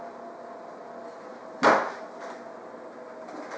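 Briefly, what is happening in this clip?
Scattered light knocks and taps of a cookie cutter being pressed through rolled shortbread dough onto a stainless steel counter.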